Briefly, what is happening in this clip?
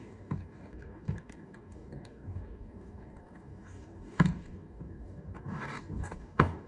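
Chef's knife chopping a bunch of pumpkin flowers on a plastic cutting board.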